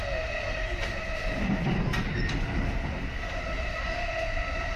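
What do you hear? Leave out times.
Electric commuter train running along the line, heard from inside the passenger car.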